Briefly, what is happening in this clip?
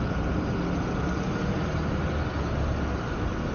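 Steady city street traffic and road noise picked up by a camera mounted on a car's roof.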